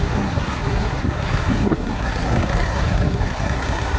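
David Brown 990 tractor's four-cylinder diesel engine running steadily.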